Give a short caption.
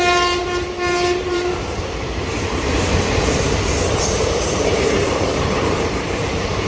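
Indian Railways WAP-4 electric locomotive and its express coaches running through a station at speed, the wheels rumbling and clattering over the rails.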